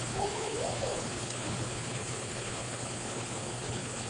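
Steady sizzling hiss of a tofu curry cooking in a frying pan on a gas burner, as the chopped capsicum and onion go in.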